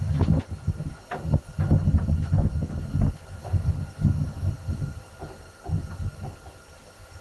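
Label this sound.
wind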